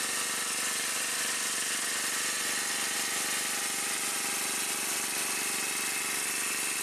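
A small engine runs steadily at a constant speed, over an even hiss of rain.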